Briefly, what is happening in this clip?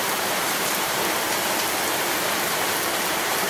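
Heavy rain pouring onto a paved, waterlogged yard and brick walls.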